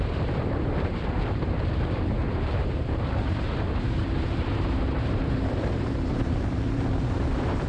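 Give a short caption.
Royal Enfield Thunderbird 350X's single-cylinder engine running on the move, mostly buried under heavy wind buffeting on the microphone. A steady hum rises above the wind a few times.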